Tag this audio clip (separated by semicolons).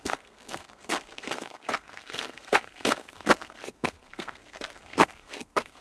aussen; concrete; crispy; crunchy; dirt; draussen; dreckiger; exterior; fast; field-recording; foot; footstep; footsteps; gehen; laufen; path; run; running; schnell; schritte; slow; steiniger; step; steps; stone; walk; walking; way; weg